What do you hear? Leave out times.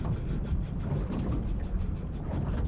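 Wind buffeting the microphone over the rumble of sea and boat.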